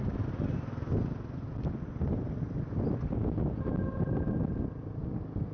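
Wind buffeting the microphone while riding along a road, over a steady engine and road rumble.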